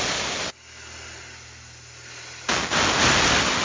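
High-pressure air hissing out of the bleed valve on a Tuxing PCP air compressor's filter block, venting pressure after the fill. The hiss is loud, drops off sharply about a second in, then comes back loud again near three seconds.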